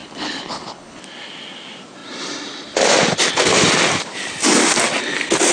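A person breathing close to the microphone while moving through snow: faint breaths at first, then loud, rough breathing and crunching from about two and a half seconds in.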